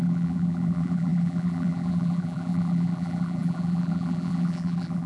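Drill press running steadily, its bit boring into an aluminum fence rail held in a vise.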